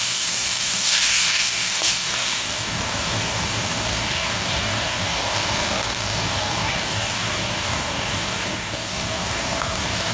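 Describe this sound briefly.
Prawns, bok choy and onions sizzling in a hot wok as they are stir-fried, with scattered clicks and scrapes of a spatula against the pan.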